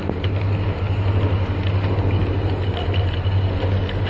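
Gauge 3 model train, a pannier tank locomotive hauling a rake of tank wagons, rolling along garden track with a steady low rumble. Scattered light clicks come through, and there is one sharp click just after the start.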